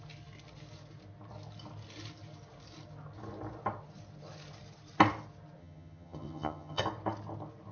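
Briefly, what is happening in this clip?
Artificial berry and pine stems rustling and clinking against a clear glass vase as they are pushed in and rearranged: scattered sharp clinks.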